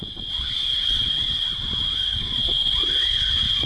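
Muffled water rumble with scattered knocks, as heard on an underwater action camera, under a steady high-pitched whine.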